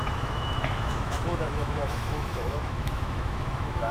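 A steady low rumble with a short, thin high-pitched beep during the first second, and faint voices in the background.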